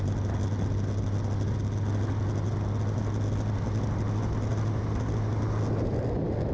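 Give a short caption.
Motorcycle engine running steadily at highway speed, with wind rushing over the microphone.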